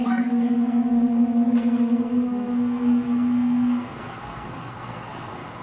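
Several conch shells (pū) blown together in one long held note that cuts off about four seconds in, a ceremonial call heralding the entrance of a royal court.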